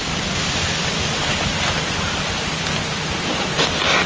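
Steady, faint outdoor background hiss. Near the end come a few soft rustles as hands reach into a fabric camera bag.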